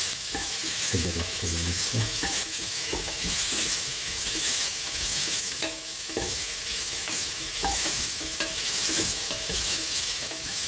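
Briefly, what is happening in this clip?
Chopped onion, bell pepper and tomato sizzling in hot oil in a metal pan while a spatula stirs them, with frequent scraping clicks against the metal and a few low knocks. The frying hiss is steady.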